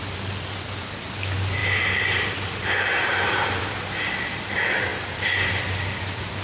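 A woman sniffling and breathing shakily while holding back tears: several faint short sniffs and breaths over a low steady electrical hum.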